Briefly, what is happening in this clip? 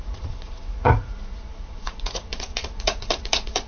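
Tarot cards gathered up from the table.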